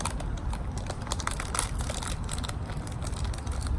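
Plastic snack wrapper of a butter coconut biscuit being torn open and handled, crinkling with irregular sharp clicks and crackles over a low steady background rumble.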